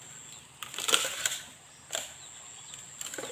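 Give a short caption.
Several short bursts of rustling and crackling close to the microphone.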